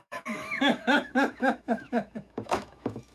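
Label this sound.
laughter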